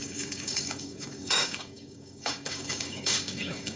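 Kitchen clatter of pans and utensils: one sharp metallic clink about one and a half seconds in, with a few lighter knocks around it.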